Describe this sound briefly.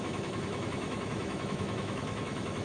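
Steady rumble of road traffic and a moving vehicle, without breaks or distinct events.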